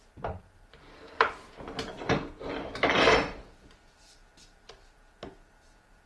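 Pieces of wood handled on a workbench: three sharp wood-on-wood knocks, then a short rubbing scrape, then two light taps as a plywood piece is brought down.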